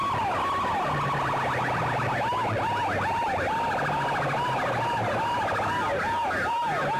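Siren-style wail played very loud through stacks of horn loudspeakers: a fast rising-and-falling whoop, about two cycles a second, over a low droning bass tone that comes and goes.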